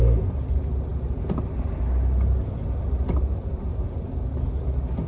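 Steady low rumble of engine and road noise heard from inside a moving vehicle's cabin, with a few light clicks.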